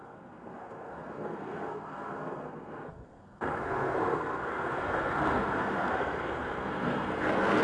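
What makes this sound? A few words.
jet aircraft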